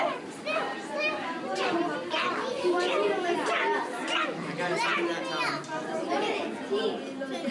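Children's voices and indistinct chatter, several high voices overlapping with no clear words.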